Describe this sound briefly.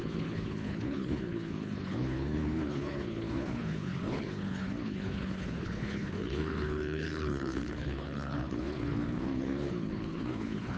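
Motocross dirt bike engine heard from on board the bike, revving up and easing off again and again, its pitch climbing and falling as the rider works the throttle and gears around the track.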